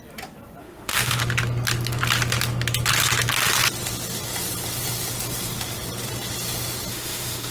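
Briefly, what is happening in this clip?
Gyoza frying in a nonstick frying pan.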